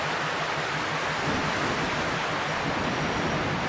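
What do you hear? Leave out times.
A steady rushing noise fills the air.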